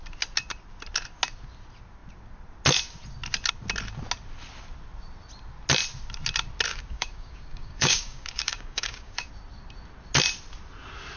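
Brocock (BRK) Ghost Carbine multi-shot PCP air rifle fired four times, about two to three seconds apart. After each shot come several quick smaller clicks as the side lever is cycled to chamber the next pellet from the magnetic magazine.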